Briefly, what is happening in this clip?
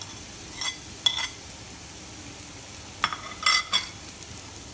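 Minced garlic and sliced shallots sizzling in oil in a frying pan.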